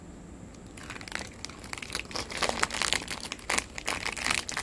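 Candy wrapper crinkling as it is handled and worked open, in quick irregular crackles that start about half a second in.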